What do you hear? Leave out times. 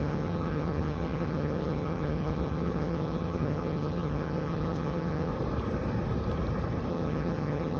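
Steady wind noise on the microphone, with a faint steady hum underneath.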